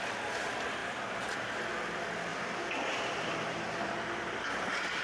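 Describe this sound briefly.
Engine of a work machine at tram-rail works running steadily.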